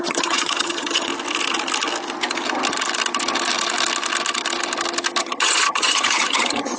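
Cordless drill running, driving a Yardforce LM C38 cylinder mower's reel backwards through a socket adapter on the spindle bolt for backlapping, with a dense rattle of clicks from the turning reel.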